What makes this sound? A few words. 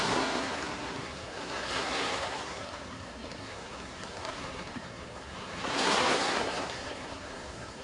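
rushing noise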